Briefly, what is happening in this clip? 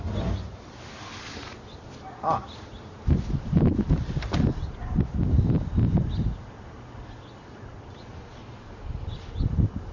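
Scattered metal clunks and knocks from a cylinder head being pulled off a small engine block and handled.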